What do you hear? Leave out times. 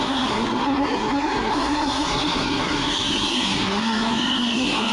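Racing go-kart at speed, its motor drone rising and falling in pitch as it speeds up and slows through the lap.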